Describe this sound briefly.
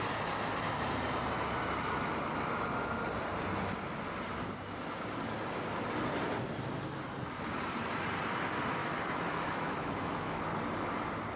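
Kenworth T680 semi truck with a box trailer pulling in at low speed, its diesel engine running steadily under tyre and road noise.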